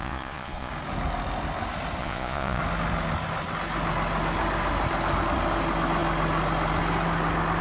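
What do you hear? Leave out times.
Case IH MXM190 tractor's six-cylinder diesel engine running as the tractor drives up close.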